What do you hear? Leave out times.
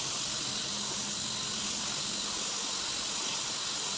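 Pressure washer jet blasting onto concrete paving slabs.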